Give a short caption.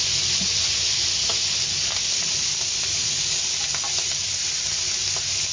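Skewered squid and mushrooms sizzling on a hot flat-top griddle.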